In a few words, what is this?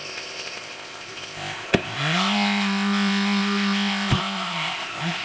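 chainsaw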